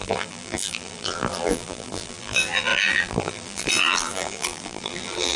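Close-miked eating sounds: wet chewing of broccoli cheddar soup, with a metal spoon clinking and scraping against a glass bowl in several sharp clicks, the loudest about three and a half seconds in.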